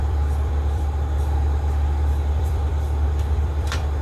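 A steady low machine hum, with a faint steady whine above it and one light click near the end.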